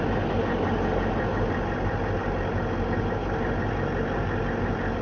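A military vehicle's engine and road noise, heard from on top of the moving vehicle: a steady, unbroken rumble with no shots or impacts.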